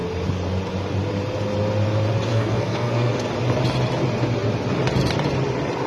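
Golf cart driving along, its motor running with a low hum and a thin whine that slowly rises in pitch as it picks up speed.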